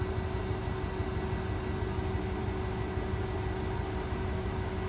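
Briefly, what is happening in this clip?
Indesit washing machine on spin, its motor giving a steady whine as the drum turns.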